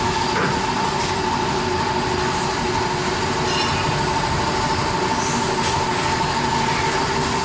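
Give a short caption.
Automatic four-head oil filling and capping machine running.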